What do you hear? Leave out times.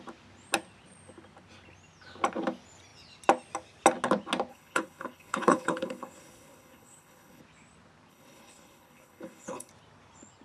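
Irregular small metal clicks and knocks as a nail pushed through the hole of an endpin jack's nut is turned to tighten the nut down on an acoustic guitar.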